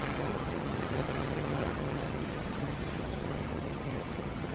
Ploumanach, lighthouse, France - Heavy waves medium distance
La mer est souvent agité au phare de Ploumanac'h. Les vagues sont assourdissantes.
At the Ploumanach lighthouse pretty wild waves crush into the rocks.
Getting closer is dangerous.
/Oktava mk012 ORTF & SD mixpre & Zoom h4n